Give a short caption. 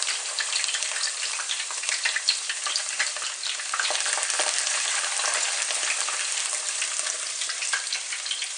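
Starch-battered acacia blossoms deep-frying in hot oil.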